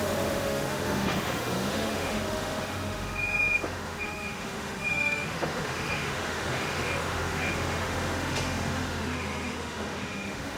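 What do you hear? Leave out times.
Diesel engine of a Hydrema 912 rail dumper running as it travels along the track.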